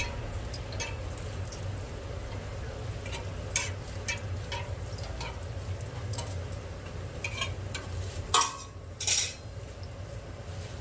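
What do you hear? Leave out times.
Hotteok dough frying in oil on a flat griddle, sizzling, while a metal hotteok press and tongs clink against the griddle as the dough is pressed flat.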